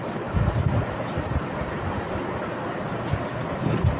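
Steady background hiss with a few soft low thumps, about a second in and again near the end.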